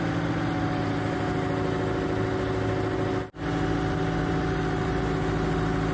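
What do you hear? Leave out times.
Excavator's diesel engine running at a steady speed, a continuous hum made of several steady tones.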